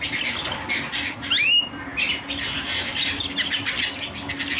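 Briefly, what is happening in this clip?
A flock of domestic canaries chirping and trilling, with rapid repeated notes and short sweeping calls overlapping one another.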